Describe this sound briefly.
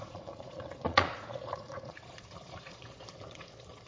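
A wooden spoon stirring a pot of simmering pepper-and-onion soup base.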